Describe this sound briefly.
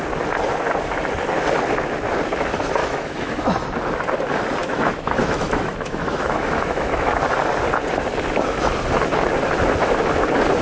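Mountain bike riding fast over a dirt forest singletrack: steady wind noise on the microphone and knobby tyres rolling over dirt, with frequent short knocks and rattles as the bike goes over bumps.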